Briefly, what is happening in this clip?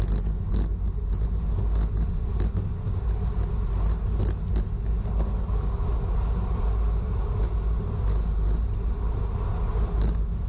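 Wind buffeting a GoPro's microphone on a racing bicycle at speed: a loud, steady low rumble.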